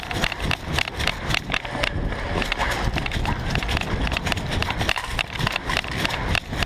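Running footsteps on a concrete floor, an even quick stride of about three steps a second, over a low rumble of movement on the body-worn camera's microphone.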